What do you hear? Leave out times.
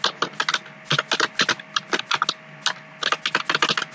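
Typing on a computer keyboard.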